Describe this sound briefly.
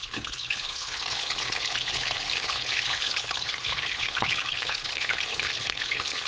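Beer-battered grouper fingers frying in hot oil in a nonstick pan, with a silicone spatula turning the pieces.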